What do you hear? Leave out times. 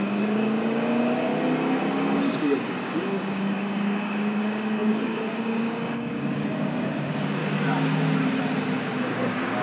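Motor vehicle engines and road noise.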